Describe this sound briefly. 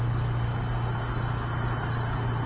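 Late-summer evening insect chorus.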